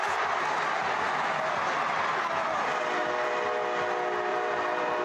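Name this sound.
crowd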